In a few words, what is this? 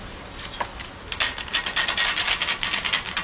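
sizzling food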